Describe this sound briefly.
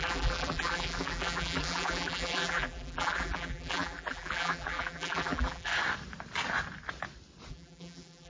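Footsteps walking on a snow-covered, slushy paved path, a steady run of irregular steps.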